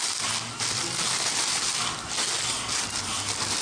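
Plastic sheeting wrapped around a crate engine crinkling and rustling as it is handled, a dense crackle with a low steady hum beneath.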